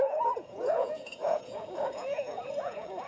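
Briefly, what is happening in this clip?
A chorus of many sled dogs barking, yelping and yipping all at once in a dense, unbroken din, the excited clamour of a kennel while a team is hitched to a sled for a run.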